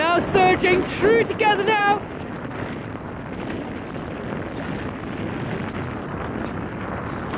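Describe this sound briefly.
Wind buffeting the microphone throughout.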